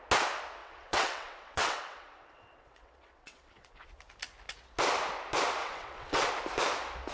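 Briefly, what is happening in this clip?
Rapid 9mm pistol fire from a Smith & Wesson M&P9 Pro shooting a practical-shooting stage.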